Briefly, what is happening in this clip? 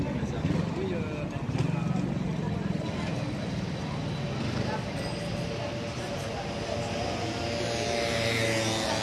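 Busy city street: road traffic passing, with the voices of people walking by.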